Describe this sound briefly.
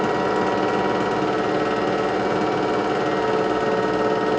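8mm film projector running: a steady mechanical whir with a fast, even clatter that does not change.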